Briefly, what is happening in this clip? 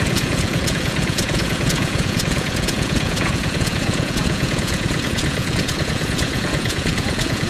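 Yanmar NS40-G single-cylinder diesel engine running steadily, belted to a reduction gearbox that drives a traditional mortar and pestle, with a steady run of sharp ticks.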